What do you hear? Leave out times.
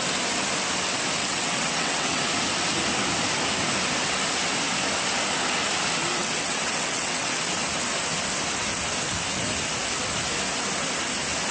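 Heavy downpour: rain falling steadily and hard onto a flooded street, with water streaming off the edge of an awning.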